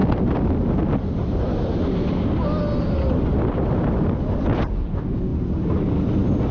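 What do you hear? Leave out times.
Heavy wind buffeting the microphone over the steady rumble of a Mack Rides Stryker roller coaster train running at speed along its steel track.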